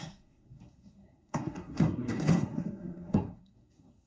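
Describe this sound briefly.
Kitchenware being handled.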